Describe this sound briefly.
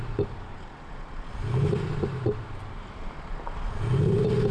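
Mercedes-Benz S350d diesel with a Cete Active Sound Unit, its exhaust sound actuators playing a deep AMG-style soundfile in dynamic mode: about six short revs in a row.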